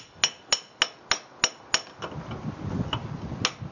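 Hammer blows on a metal pipe, driving a new driveshaft center bearing onto the tailshaft. About seven quick ringing strikes come at roughly three a second, then a short pause, then a few more blows near the end.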